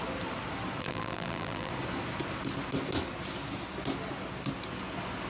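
Small sharp clicks and taps of fingers handling the plastic and metal internal parts of an opened Samsung Galaxy Tab 2 tablet, about half a dozen of them clustered in the middle, over a faint steady hiss.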